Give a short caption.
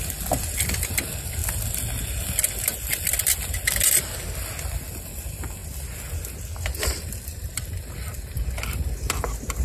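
Metal spoon scraping and clinking in a stainless steel camping pot as rice is stirred and served over a campfire, with scattered sharp clicks and crackles.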